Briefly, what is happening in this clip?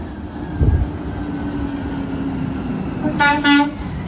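Peterbilt 320 garbage truck with an automated side-loading arm working through a curbside pickup. The engine revs up and down to drive the hydraulics.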